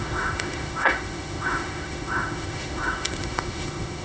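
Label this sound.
bird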